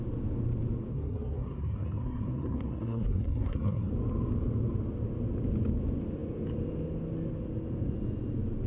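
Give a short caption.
Alfa Romeo 159 2.4 JTDm five-cylinder turbodiesel heard from inside the cabin at speed: a steady low engine, tyre and road noise that swells a little and eases off as the throttle is worked.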